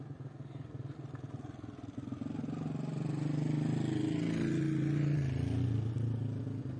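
A motorcycle riding past close by: its engine grows louder, peaks about four and a half seconds in, then fades as it moves away.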